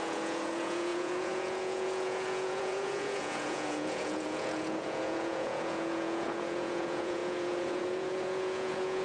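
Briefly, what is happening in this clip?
A car engine, heard from inside the cabin, accelerating hard.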